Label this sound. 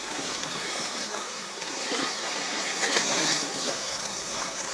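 ocean waves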